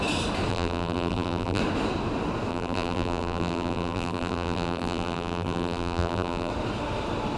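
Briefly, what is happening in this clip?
R160B subway car running at speed through a tunnel, heard from inside the car.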